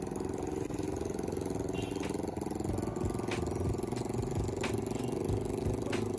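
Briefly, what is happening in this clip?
Small engine running steadily under way.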